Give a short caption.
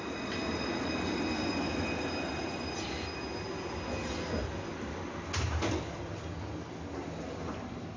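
Low-floor electric tram pulling into the stop: a steady rumble that swells as it rolls past and slows, with a faint high whine from its motors.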